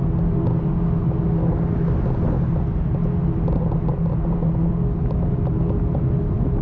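E-bike cruising at a steady speed: a low rumble of tyres and air with a steady motor hum, and light rattles from bumps along the way.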